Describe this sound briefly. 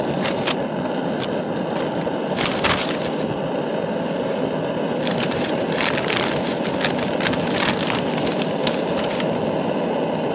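Campfire crackling, with scattered sharp pops over a steady rushing noise.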